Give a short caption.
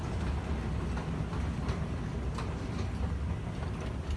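A steady low rumble of rail station ambience.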